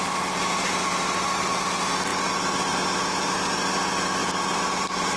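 Steinel electric heat gun running steadily, its fan blowing with a constant even whine.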